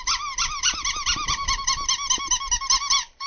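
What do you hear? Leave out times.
Rubber squeaky toy squeezed by hand over and over.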